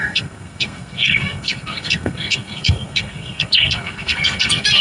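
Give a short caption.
Budgerigars chirping faintly.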